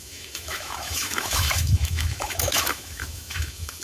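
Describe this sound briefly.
Rubber boots wading and sloshing in shallow, muddy stream water.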